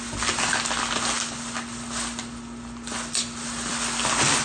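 Handling of snack packaging: faint rustles, a sharp click a little past three seconds in, and a louder crinkly rustle near the end, over a steady low hum.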